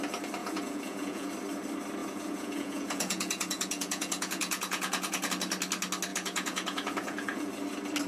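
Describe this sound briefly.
Axminster AC370WL wood lathe running with a steady motor hum while a gouge cuts a spinning lime (linden) wood bowl blank, the tool hissing and scraping through the wood.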